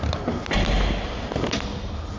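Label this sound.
car tailgate motor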